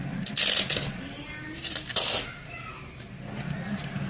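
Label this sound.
handling noise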